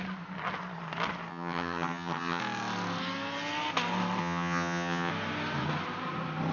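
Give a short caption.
Ligier JS P320 LMP3 prototype's Nissan VK56 5.6-litre V8 braking into a corner.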